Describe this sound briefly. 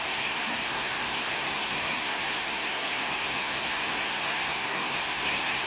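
Shifen Waterfall, a wide curtain of water falling over rock ledges into its plunge pool, rushing with a steady, unbroken noise.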